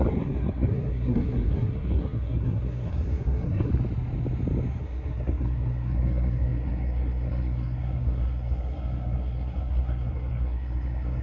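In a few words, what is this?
road traffic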